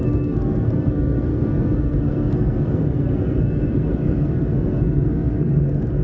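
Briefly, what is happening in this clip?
Airbus A320's jet engines heard inside the cabin.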